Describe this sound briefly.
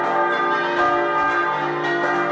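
Full peal of a cathedral's swinging church bells, all ringing together, heard close up in the belfry. Many bells are struck by their clappers over and over in a continuous, overlapping loud ringing with a steady low hum beneath.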